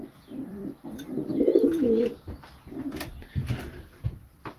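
Homing pigeons cooing: low, wavering coos, loudest about one and a half to two seconds in, with more cooing shortly after.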